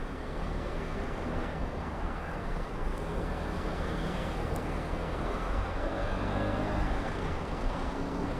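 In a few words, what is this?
motor scooter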